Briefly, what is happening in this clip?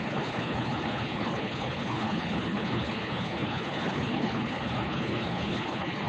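Steady factory-floor machinery noise, an even rushing hum that holds at one level with no distinct clicks or strokes.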